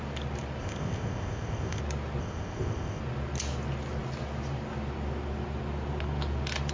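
Sparse small clicks and taps from a click-type torque wrench being set and handled, one sharper click about halfway and a few quick ones near the end, over a steady low hum.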